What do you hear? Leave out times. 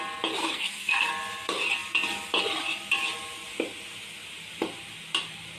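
Metal spatula scraping and knocking against a metal wok as a spice paste is stir-fried until crisp, over a steady low sizzle of oil. The strokes come in quick runs, and some leave a brief metallic ring.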